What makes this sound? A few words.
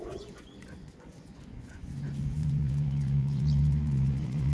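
dog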